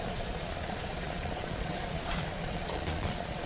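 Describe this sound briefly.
Sliced onions and spices frying in mustard oil in a steel kadhai: a steady, even sizzle.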